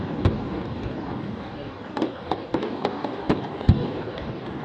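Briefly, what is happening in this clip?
Aerial firework shells bursting.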